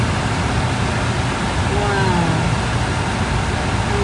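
Steady low rumble of a car's engine and road noise heard from inside the cabin, with a faint voice speaking briefly about two seconds in.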